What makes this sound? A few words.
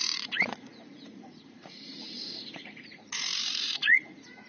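common iora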